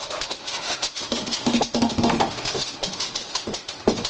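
Dogs moving about on a hard kitchen floor: a quick, irregular run of clicks and breathing, with a brief low whine near the middle.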